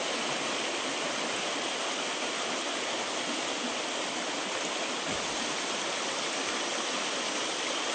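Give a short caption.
Shallow, fast-flowing river rushing over rocks and rapids in a steady, even roar of water.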